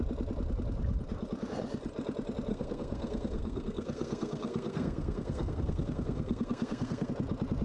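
Honda ATV engine running at low revs with a steady, even rhythm of firing pulses as the quad creeps down a rocky trail.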